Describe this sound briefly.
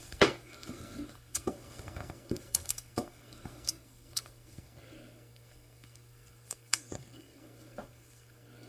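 Plastic Blu-ray case in shrink wrap being handled: scattered sharp clicks, taps and crinkles of plastic.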